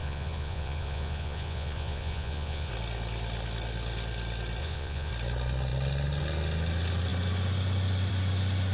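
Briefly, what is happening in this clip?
A borewell drilling rig's engine and air compressor running steadily, under the hiss of compressed air blowing a column of water high out of the borehole.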